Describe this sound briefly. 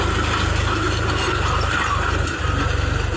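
Mahindra Yuvo Tech+ tractor engine running steadily under load as it pulls a disc harrow through stubble.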